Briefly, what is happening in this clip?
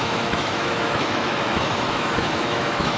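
Steady, loud din of forging-shop machinery: a constant noise with a faint hum running under it and no distinct press strokes or blows.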